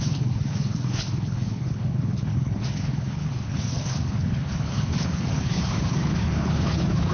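Steady low rumble with a few faint crackles.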